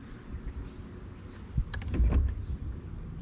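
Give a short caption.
Low wind and water noise on a bass boat's deck.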